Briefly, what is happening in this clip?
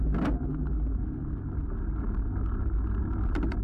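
Wind and road rumble on a bike-mounted camera's microphone while the bicycle rolls along, with sharp clicks and rattles from bumps in the pavement.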